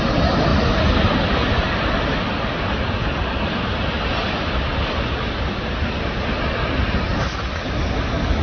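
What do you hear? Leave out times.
Rough sea surf breaking over volcanic rocks and a stone jetty.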